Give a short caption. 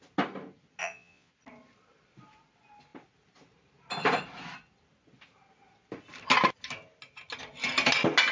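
Dishes, pots and cutlery clinking and clattering as they are washed by hand at a kitchen sink.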